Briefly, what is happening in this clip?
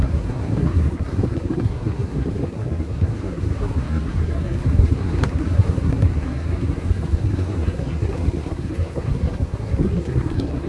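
A vehicle driving along a forest track: a steady low engine and road rumble, with wind buffeting the microphone.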